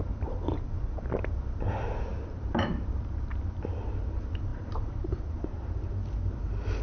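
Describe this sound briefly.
A person gulping water from a drinking glass.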